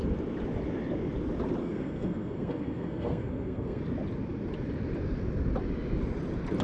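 Steady wind rumbling on the microphone over choppy sea water around the boat, with a few faint ticks.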